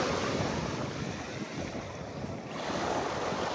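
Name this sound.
ocean waves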